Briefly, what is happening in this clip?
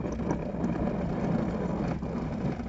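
Homemade tracked remote-control snow plow running on its DC electric drive motors as it pushes snow with its blade.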